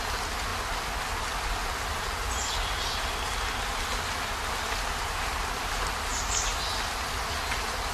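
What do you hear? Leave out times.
Steady rain falling, an even hiss with a low rumble beneath.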